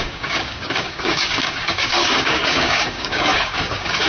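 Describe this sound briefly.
Dry leaf thatch at a roof eave rustling and crackling as it is pulled and trimmed by hand.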